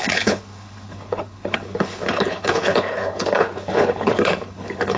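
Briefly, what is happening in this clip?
Small hard objects clinking and clattering as someone rummages by hand through a box of junk-drawer odds and ends.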